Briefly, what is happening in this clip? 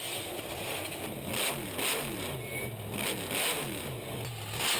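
Grave Digger monster truck's supercharged V8 revving hard, its pitch rising and falling again and again as the throttle is blipped.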